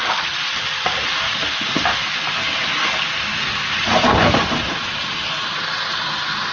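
Mixed vegetables (potato, carrot, green beans, cauliflower) sizzling in oil with spices in a nonstick wok while a spatula stirs them, browning them before the water is added. Steady sizzle with a few scrapes of the spatula on the pan, the loudest about four and a half seconds in.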